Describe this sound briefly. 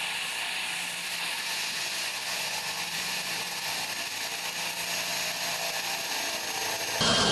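HPT 20V cordless hammer drill in its low-speed setting, running steadily as a 13 mm bit bores into a steel square tube.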